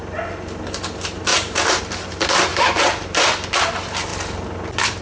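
Chef's knife slicing through a head of raw cabbage onto a wooden cutting board: about a dozen crisp, irregular chopping strikes, beginning about one and a half seconds in and stopping just before the end.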